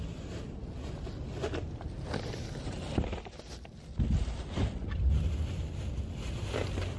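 Plastic grocery bags rustling and groceries being set down in a car's trunk, with a sharp knock about three seconds in and a dull thud about a second later.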